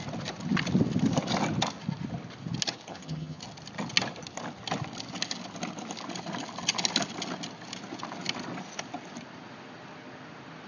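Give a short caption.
Little Tikes Cozy Coupe toy car's hard plastic wheels rolling over asphalt, with a rumble and many rattling clicks and knocks.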